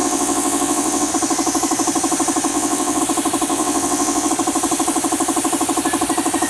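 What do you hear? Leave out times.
Air compressor running steadily with a constant pulsing hum, under the hiss of a siphon-feed spray gun spraying a finish coat onto wood. The hiss wavers slowly as the gun sweeps across the surface.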